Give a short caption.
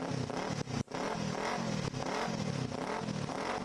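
1982 Suzuki GS300's parallel-twin engine through short drag pipes, idling with a choppy, pulsing beat.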